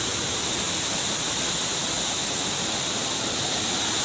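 Steady rushing of a river in flood, fast water pouring past a concrete sluice-gate structure.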